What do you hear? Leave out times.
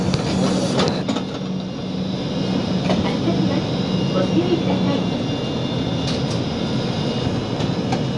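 City bus running along the road, heard from inside at the front: a steady engine hum with road noise.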